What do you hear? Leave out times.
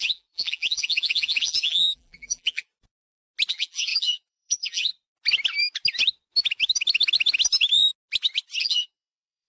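European goldfinch singing.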